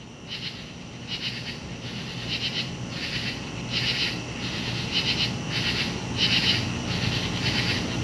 Soundscapes > Nature
Crickets Katydids and Some Windchimes 72425
Condo deck recording of katydids and crickets chirping away during a Summer evening. An occasional light breeze "activates" my wind chimes. Recorded with a Zoom H6 Essential. Edited with AVS Audio editor.
bugs, crickets, insects, katydids, wind-chimes